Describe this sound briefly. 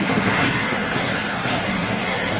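John Deere 3032E compact tractor's three-cylinder turbocharged Yanmar diesel running as the tractor drives along.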